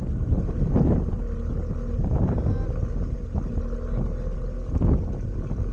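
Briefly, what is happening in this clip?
Wind buffeting the microphone over a faint steady hum.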